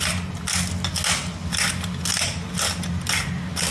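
Hand pepper mill grinding black pepper, its ratcheting crunch coming in short twists about twice a second.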